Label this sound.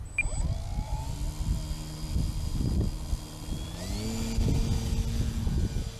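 RC plane motor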